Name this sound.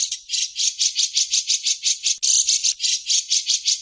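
songbird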